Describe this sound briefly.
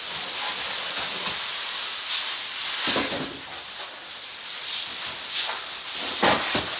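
Packaging rustling and scraping as a television in a soft protective wrap is slid up out of its cardboard box.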